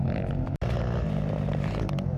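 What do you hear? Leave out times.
Motocross dirt bike engines on a track, revving up and down repeatedly, with more than one bike audible at times.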